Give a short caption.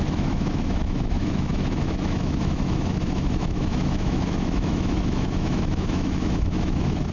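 Towboat's motor running steadily at speed, with wind on the microphone and the rush of the churned wake.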